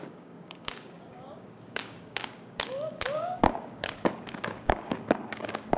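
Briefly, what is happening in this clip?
Step routine: boots stomping and hands clapping and slapping on the body in fast, irregular rhythmic patterns.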